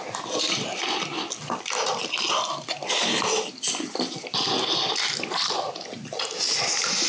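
Close-miked wet chewing and mouth smacking of people eating braised fish with rice, with scattered light clicks of chopsticks and spoons against stainless-steel bowls.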